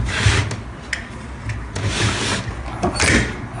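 Steel dies of a hand-lever button-badge press being slid along the press base and set into position: soft scraping slides, then a sharp metal clack a little after three seconds in.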